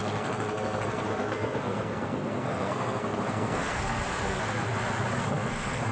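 Motorcycle engines running and revving at a loud, steady level. A low rumble joins about three and a half seconds in.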